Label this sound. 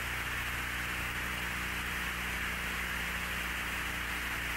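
radio static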